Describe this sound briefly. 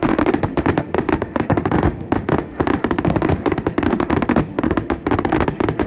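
Fireworks finale barrage.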